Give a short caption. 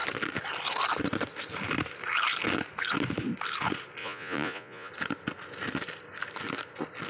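A mouthful of freezer frost being bitten and chewed.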